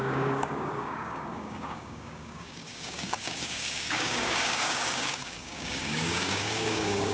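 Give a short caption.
Audi A1 1.4 TFSI hatchback's four-cylinder turbo petrol engine revving hard and easing off again and again as the car is thrown through tight turns.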